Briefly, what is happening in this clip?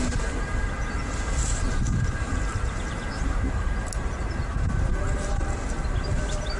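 Pruning scissors snipping off thin young Japanese maple shoots. There are a few sharp clicks of the blades.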